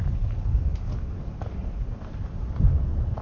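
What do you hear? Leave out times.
Wind rumbling on the microphone, with faint footsteps of a person walking on a dirt and grass path.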